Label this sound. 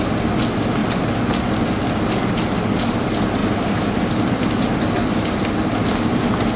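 woodpecker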